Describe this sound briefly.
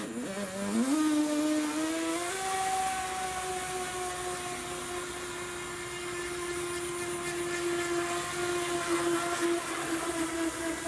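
Electric motor and water-jet drive of a toy-grade NQD RC jet ski converted to jet propulsion, whining steadily at speed.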